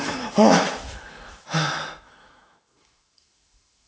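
A person's loud gasping breaths, three of them in the first two seconds. Then the sound cuts off suddenly to silence.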